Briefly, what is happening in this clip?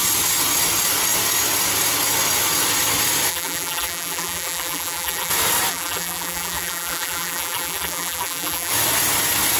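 Homemade bandsaw sawmill running steadily.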